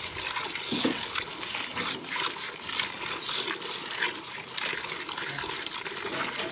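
A cow being milked by hand: jets of milk squirting into a steel pail of frothy milk, a hissing spurt with each squeeze of the teats, coming in quick, uneven succession from two milkers.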